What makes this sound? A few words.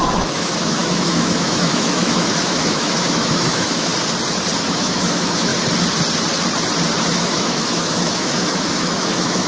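water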